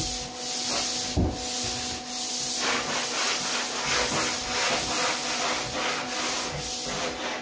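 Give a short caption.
Hand sanding a wooden tabletop with a sanding sponge between coats of clear polyurethane finish: steady back-and-forth scrubbing strokes, with a few sharp knocks.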